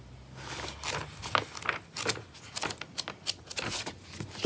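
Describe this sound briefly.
Pages of an old paperback book being turned and handled: a run of faint, irregular paper rustles and crinkles with light taps.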